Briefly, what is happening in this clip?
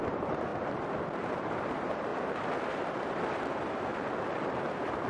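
Strong wind blowing across the camera microphone: a steady, loud rush of wind noise with a low rumble.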